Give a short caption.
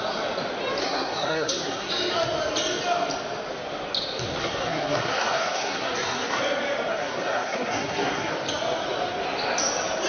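Basketball gym ambience in a large, echoing hall: a steady murmur of crowd chatter, with a basketball bouncing on the hardwood court as scattered sharp knocks.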